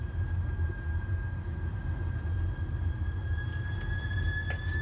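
Electric sightseeing cart driving along, its drive motor giving a steady high whine over a low rumble; the whine rises slightly in pitch near the end.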